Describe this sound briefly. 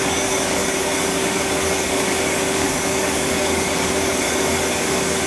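Hardinge Quest 8/51 CNC turning center running under power: a steady whine and rush with one strong constant tone.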